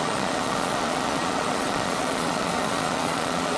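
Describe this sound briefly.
Hot-air rework station blowing a steady stream of hot air with a constant motor hum, reflowing the solder under a QFN chip on a breakout board.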